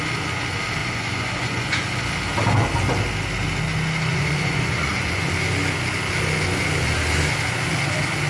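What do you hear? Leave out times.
Small battery-powered nail dryer's fan running continuously, a steady whir with a thin high whine, over a low rumble that swells and eases.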